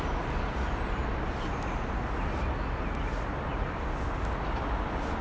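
Heavy truck diesel engine running at a steady idle, a continuous low rumble.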